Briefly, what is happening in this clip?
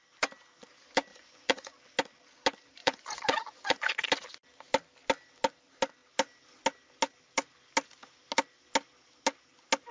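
Hand hole punch struck over and over with a mallet, punching stitching holes through leather.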